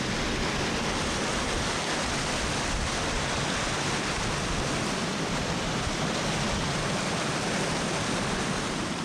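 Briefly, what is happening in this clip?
Forest stream running: a steady, even rush of flowing water.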